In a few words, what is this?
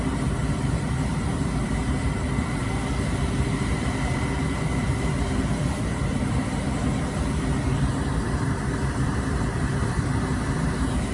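truck engine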